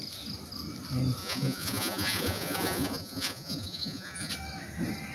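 Pigeons cooing, faint and low, a few short coos, with a couple of sharp clicks in between.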